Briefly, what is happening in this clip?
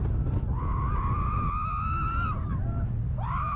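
Steel dive coaster train running on its track.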